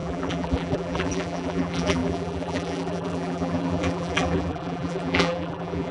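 Steady low engine hum from a party boat, with scattered sharp clicks and knocks over it.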